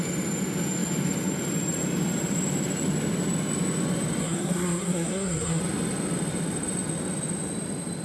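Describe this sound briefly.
Quadcopter drone motors spinning up with a rising whine.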